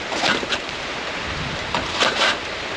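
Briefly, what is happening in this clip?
Kitchen knife chopping a capsicum on a chopping board.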